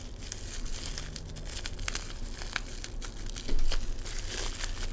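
Plastic bubble wrap crinkling and crackling as it is handled and cut open with scissors, with a louder burst about three and a half seconds in.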